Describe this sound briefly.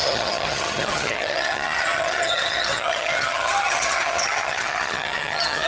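Basketball being dribbled and bounced on a hardwood court during play, with players and spectators calling out, echoing in a large sports hall.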